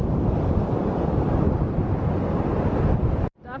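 Ocean surf breaking on a sandy beach, with wind rumbling on the microphone. The steady noise cuts off abruptly near the end.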